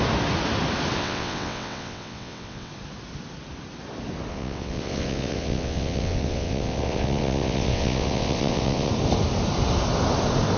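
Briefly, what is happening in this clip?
Heavy surf breaking and washing up a beach, a steady crashing hiss.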